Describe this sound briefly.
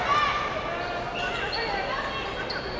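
Live basketball game sound on a hardwood court: the ball dribbling, sneakers squeaking and players' and spectators' voices mixing in the arena.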